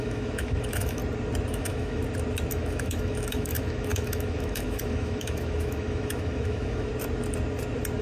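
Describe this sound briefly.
A hobby knife blade scraping and prying shattered back glass off an iPhone 12 Pro Max: a run of irregular sharp clicks and ticks as glass fragments break away.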